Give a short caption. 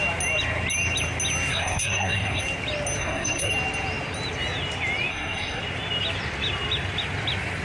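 Birds chirping in quick runs of short rising and falling notes.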